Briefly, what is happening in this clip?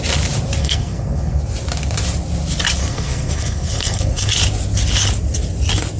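Weeds being pulled and cut by hand with a small garden tool.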